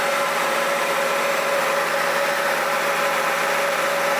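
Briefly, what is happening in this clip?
Holden Barina's 1.6-litre engine and front drivetrain running in gear with the front wheels spinning free on a hoist: a steady hum with one steady tone through it, a little noisy. The mechanic puts the noise and vibration down to a front CV shaft that is out of balance, either worn or bent.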